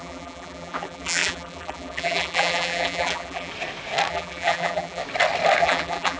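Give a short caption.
Hard plastic dropper tool knocking and clicking against a plastic tray as it is pressed down into liquid.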